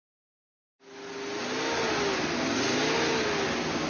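Car engine revving with a loud rushing noise, its pitch rising and falling; it starts suddenly about a second in, after a brief silence.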